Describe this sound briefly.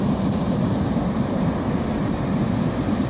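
Surf on a sandy beach.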